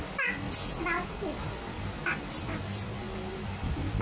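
A cat meowing: two short meows in the first second or so, then a few fainter calls.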